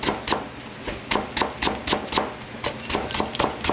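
Kitchen knife slicing carrots on a cutting board: a steady run of chops, about three to four a second.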